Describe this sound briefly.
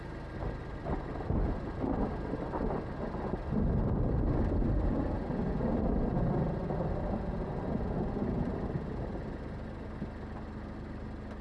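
Low rumble of a moving vehicle.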